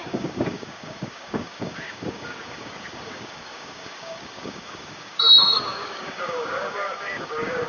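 A referee's whistle gives one short, sharp blast about five seconds in, for a free kick to be taken; it is the loudest sound here. Players' shouts and calls come from across the pitch before and after it.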